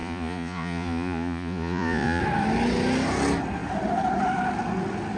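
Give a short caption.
Several Ford Crown Victoria race cars running their V8 engines around an oval, with tyres skidding through the turns.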